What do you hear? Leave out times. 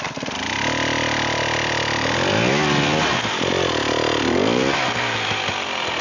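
Two-stroke enduro motorcycle engines revving hard.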